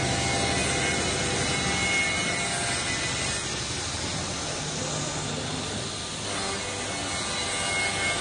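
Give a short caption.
CNC multi-blade wood panel saw ('4+2' saw blades) cutting a wooden board: a steady whine of spinning saw blades over the noise of the cut.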